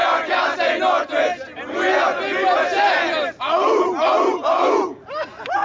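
Soccer players shouting and cheering together as a group in loud repeated bursts, many voices overlapping, with short breaks between the bursts.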